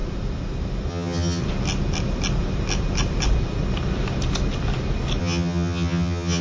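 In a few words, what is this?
mouse wheel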